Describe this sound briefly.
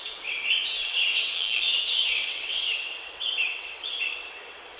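Birds singing and chattering in repeated bouts of quick, high notes over a steady background noise.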